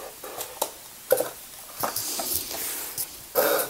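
Cardboard product box being opened by hand: a few faint soft knocks, then a quiet rubbing hiss as the lid slides off the inner tray.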